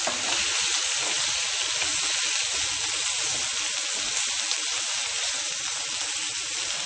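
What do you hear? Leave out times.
Marinated chicken pieces frying in hot fat in a nonstick pan: a steady sizzle with a few sharper pops.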